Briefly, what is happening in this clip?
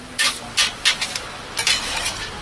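Metal scraper clacking and scraping on a flat steel griddle as stir-fried noodles and vegetables are tossed.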